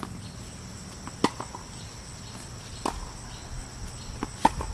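Tennis ball struck back and forth by rackets and bouncing on a hard court in a rally: single sharp pops about every one and a half seconds, the loudest about one and a half seconds in, over a steady high-pitched background drone.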